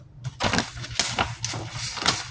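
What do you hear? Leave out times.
Stiff paper picture cards being handled close to the microphone.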